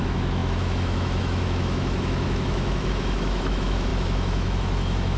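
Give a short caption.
Diesel engine idling steadily close by, a deep, even drone.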